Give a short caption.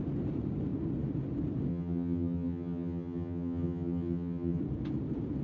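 Steady cabin noise inside an Airbus A319-111 on descent, heard from a window seat: airflow over the fuselage and the drone of its engines make an even low rumble with a faint steady hum.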